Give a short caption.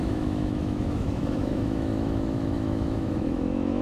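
Dirt bike engine being ridden hard on a trail, its pitch repeatedly climbing and dropping as the throttle is opened and closed.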